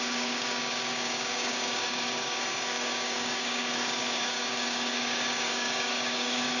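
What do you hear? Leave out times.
Phlatprinter CNC mill running steadily as its small end mill cuts a fibreglass sheet: a loud, constant motor whine over cutting hiss.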